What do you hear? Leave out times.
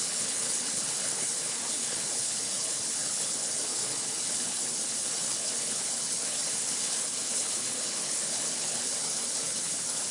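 A loud, steady hiss with no tone in it, heaviest in the high range, that starts and cuts off abruptly.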